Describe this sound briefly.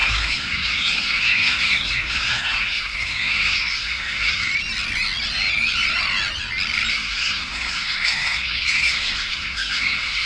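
Dense, continuous chorus of many calling animals: a steady chatter of overlapping calls, with a low rumble underneath.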